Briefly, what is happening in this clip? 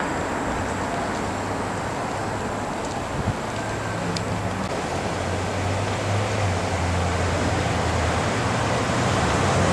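Steady road and engine noise of a car driving slowly through city streets, heard from inside the car.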